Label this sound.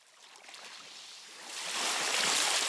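waves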